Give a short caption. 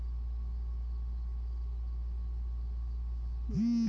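A steady low hum.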